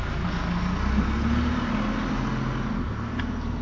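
Semi-truck diesel engine running at low revs, its note wavering slightly as the truck is manoeuvred.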